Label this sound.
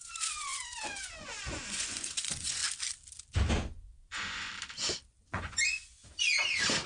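cat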